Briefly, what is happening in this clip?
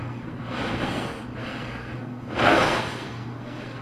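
A man breathing hard through his nose and mouth from the strain of flexing in bodybuilding poses. There is a series of heavy, hissing breaths.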